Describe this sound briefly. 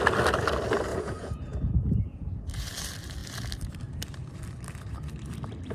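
Small plastic toy trash and toys being handled on concrete.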